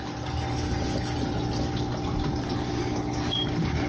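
A faint, steady low hum of room tone with a few faint held tones and no distinct event.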